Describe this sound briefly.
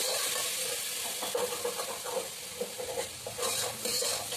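Chopped onion, tomatoes and green chillies sizzling as they fry in hot oil in an aluminium pot, stirred with a metal spoon that scrapes and clinks against the pot.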